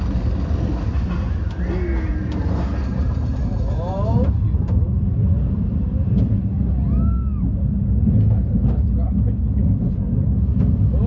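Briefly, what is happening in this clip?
Arrow Dynamics steel roller coaster train being hauled up its chain lift hill: a steady mechanical rumble. A few faint voices can be heard over it.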